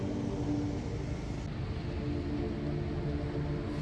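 Steady city street traffic noise, motorbike and car engines running together, with a low steady hum underneath.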